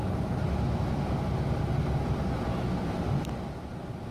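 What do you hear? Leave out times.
Interior cabin noise of a Gillig Advantage hybrid transit bus under way: steady drivetrain hum and road noise, with the air conditioning running.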